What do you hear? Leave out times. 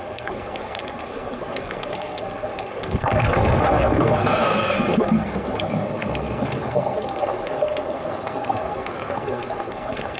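Scuba diver breathing through a regulator underwater.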